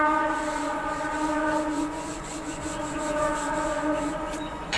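Blackboard duster wiping chalk off a chalkboard in repeated scratchy strokes. Under it runs a steady pitched drone that fades out near the end, and a short loud rub or knock comes just before the end.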